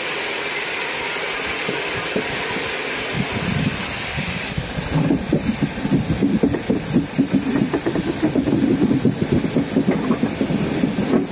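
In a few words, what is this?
steam locomotive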